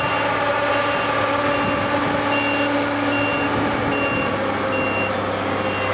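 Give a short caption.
Hidromek MG 330 motor grader's diesel engine running steadily under load while levelling soil, with a back-up alarm beeping in a regular pattern throughout.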